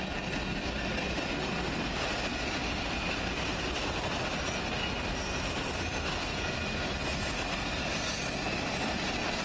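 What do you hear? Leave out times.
Freight train rolling past close by, a steady loud rumble of boxcars and hopper cars on the rails, with a thin high wheel squeal running through it.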